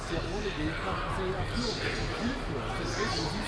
betrieb in der eingangshalle des dortmunder hbf am frühen abend
soundmap nrw: topographic field recordings & social ambiences
hbf, eingangshalle